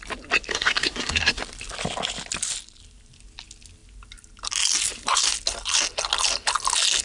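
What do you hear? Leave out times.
Close-miked crunching and chewing of a fried, breaded long cheese stick, in quick crisp crackles.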